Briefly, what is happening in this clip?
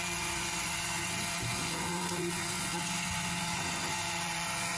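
A small electric motor running steadily with a constant hum.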